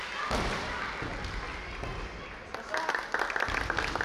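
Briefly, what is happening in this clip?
Kendo bout: fencers' kiai shouts, clattering bamboo shinai and stamping footwork on a wooden floor, in two flurries.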